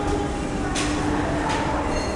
metro koto
juL : inside the metro station of pere lachaise, a koto player creating a contrasted ambience withe the surrounding casual sounds. time for a sharawadji effect...